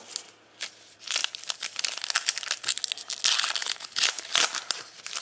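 A Topps Allen & Ginter baseball card pack being torn open by hand. The wrapper crinkles and tears in a dense run of crackles that starts about a second in, is loudest past the middle and dies away near the end.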